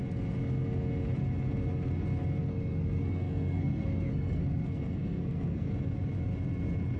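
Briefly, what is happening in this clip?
Cabin sound of a Boeing 717's two rear-mounted Rolls-Royce BR715 turbofans at takeoff power: a loud, steady hum with a held whine through the takeoff roll, liftoff and initial climb.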